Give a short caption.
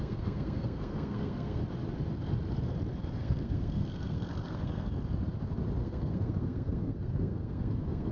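Steady low rumble of motorbike and car traffic, heard from a moving motorbike: engines running with road and wind noise on the microphone.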